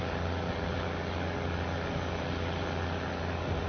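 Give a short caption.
Diesel train running, heard from a carriage window.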